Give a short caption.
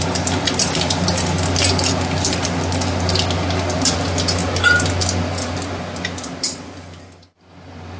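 Whole spices for a tempering (panch phoron, dried red chillies and bay leaves) crackling and spitting in hot mustard oil in an aluminium kadai. The crackling is dense for most of the time.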